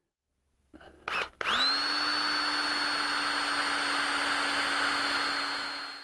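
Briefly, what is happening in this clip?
Power drill driving screws into a galvanized steel purlin pipe.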